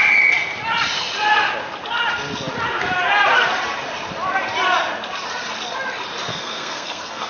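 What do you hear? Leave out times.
Players and spectators calling out across the ground during an Australian rules football game.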